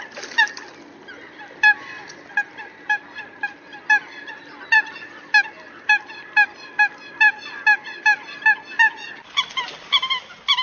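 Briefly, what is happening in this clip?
Eurasian coots calling: a long series of short, sharp calls repeated at an even pace.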